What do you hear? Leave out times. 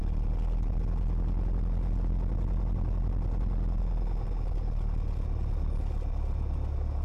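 The Cessna 172's single piston engine and propeller running at low taxi power, a steady drone heard inside the cabin. The drone dips briefly and changes slightly in pitch at a couple of points.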